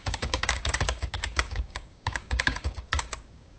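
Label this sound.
keyboard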